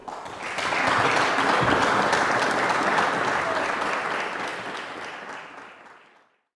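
Audience applauding: the clapping starts suddenly, swells within a second, then fades out over the last couple of seconds.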